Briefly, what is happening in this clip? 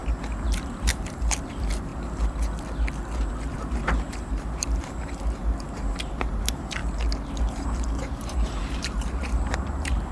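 A person chewing and biting food close to the microphone, with many short, sharp clicks at an uneven pace throughout. The food is rice noodles in coconut curry with chicken and fresh vegetables.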